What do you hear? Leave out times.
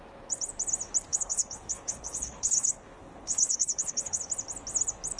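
A cat's toy mouse chirping like a bird.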